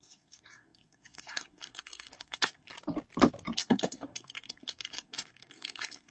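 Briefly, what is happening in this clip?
Thin plastic packaging from a miniatures booster box crinkling and crackling as it is handled and pulled open.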